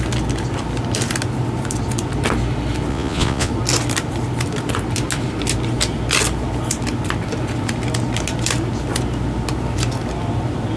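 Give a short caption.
Trading cards and packs being handled at close range: irregular light clicks and flicks, a few louder ones, over a faint steady low hum.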